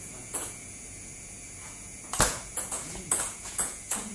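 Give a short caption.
Table tennis ball clicking off the bats and bouncing on the table.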